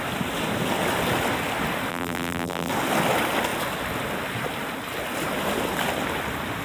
Cape Zmeinyy. Play of the waves.
Мыс Змеиный. Плеск волн.
Arkhangelskaya oblast', Russia